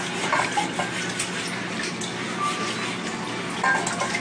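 Light clinks and taps of kitchen utensils against dishes, with a short louder knock a little before the end.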